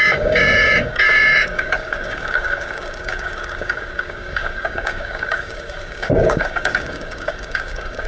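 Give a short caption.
Underwater sound in a swimming pool during an underwater hockey game: scattered sharp knocks and clatter from play over a steady high hum.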